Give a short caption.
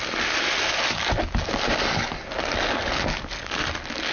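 A soap-soaked sponge squeezed over and over in thick shampoo lather: wet squelching and crackling of popping foam, with three louder, longer squeezes.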